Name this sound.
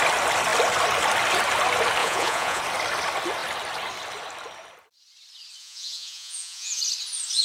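birds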